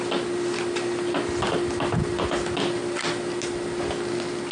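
Trading cards being handled and set down on a playmat: scattered, irregular light clicks and taps, over a faint steady hum.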